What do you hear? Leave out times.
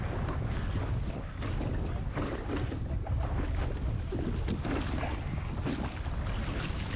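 Wind buffeting an action camera's microphone, with water splashing and sloshing irregularly against a board on the sea.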